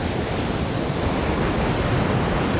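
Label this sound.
ocean waves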